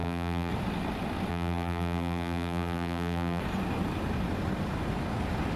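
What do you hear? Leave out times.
A city bus's diesel engine running.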